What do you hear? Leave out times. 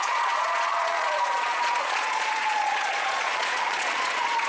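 Audience applauding and cheering, with long high whoops and calls carrying over the clapping.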